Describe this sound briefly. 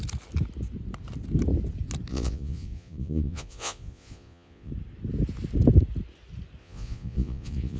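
Wind buffeting an outdoor microphone, coming in uneven low rumbling gusts, with a few sharp clicks from handling.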